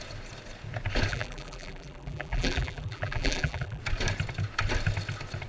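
A Ural Tourist motorcycle being pushed by hand with its engine off. Repeated crunching footsteps and tyres on gritty asphalt go over a low rolling rumble.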